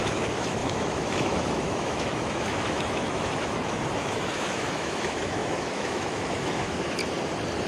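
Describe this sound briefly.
Small sea waves washing steadily over shoreline rocks, an even rushing wash.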